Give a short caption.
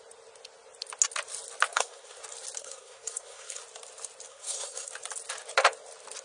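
Split corrugated plastic wire loom being worked over a cable by hand: scattered, irregular clicks and crinkles of plastic, with a few sharper snaps.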